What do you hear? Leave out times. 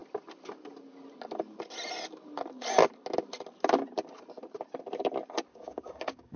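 Cordless drill driving screws into small plywood parts, the motor running in short bursts that speed up and slow down with the trigger, mixed with clicks and knocks from the wood.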